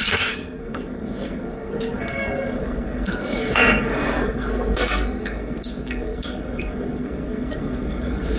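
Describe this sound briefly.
A metal spoon and tableware clinking: a steel spoon knocks against a ceramic bowl and a glass bowl is shifted on the table.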